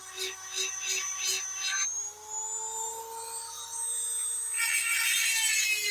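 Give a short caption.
EzzDoo handheld electric chainsaw sharpener whining at high speed as its grinding stone rasps against a chain tooth in short repeated strokes.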